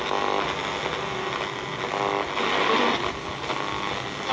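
Shortwave static hissing from a National RX-5135 radio-cassette recorder's speaker on its SW 2 band, with faint snatches of a distant broadcast coming and going in the noise and a louder surge of static about three seconds in.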